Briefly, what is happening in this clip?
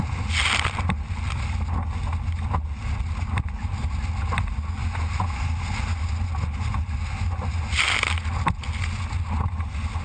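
Wind buffeting the microphone of a camera aboard a Solo sailing dinghy under way, a loud steady low rumble over the wash of water along the hull, with four brief splashing hisses spread through it.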